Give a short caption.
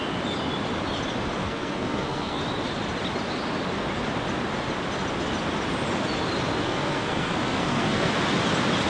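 Steady rushing outdoor background noise.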